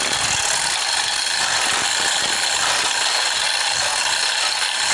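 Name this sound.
chain hoist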